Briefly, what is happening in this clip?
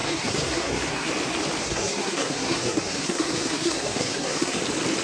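Shallow mountain stream rushing over and around boulders in white-water rapids: a steady, unbroken rush of water.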